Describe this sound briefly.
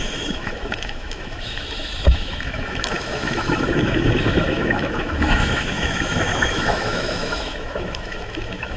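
Scuba regulator breathing heard underwater: a burst of exhaled bubbles.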